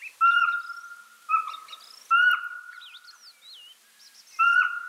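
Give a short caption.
Pygmy owl calling.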